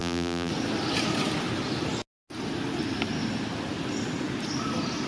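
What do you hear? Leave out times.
Steady outdoor background noise with a few faint, short high-pitched chirps.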